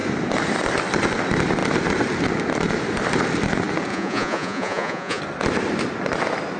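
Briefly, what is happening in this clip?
Fireworks display: a rapid string of sharp firecracker cracks and pops.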